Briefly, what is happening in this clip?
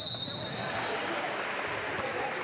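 Crowd and players talking and calling out in a large gymnasium, an echoing hubbub of many voices.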